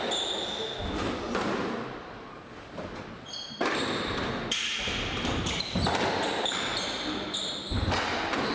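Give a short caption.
Squash rally: the ball cracking off rackets and the court walls again and again, with sneakers squeaking sharply on the wooden court floor, echoing in the hall.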